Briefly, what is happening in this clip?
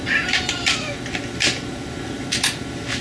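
Commodore 128 keyboard keys struck one at a time, about a dozen irregular clicks, as the shifted number keys are tested and register. The computer's faint steady AC whine runs underneath.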